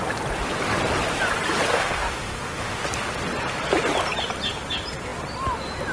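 Small waves washing gently onto a sandy shore from a calm sea, the wash swelling and fading, with a few faint short chirps.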